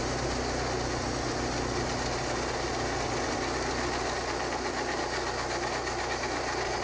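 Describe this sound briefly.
Horizontal boring machine running steadily under load: a small engine drives the drill rod while a 4 3/8-inch back reamer grinds through concrete, with water flushing the cut.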